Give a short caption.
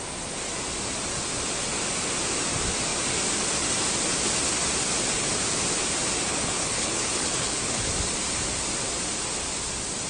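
Storm wind rushing through a tree's leaves.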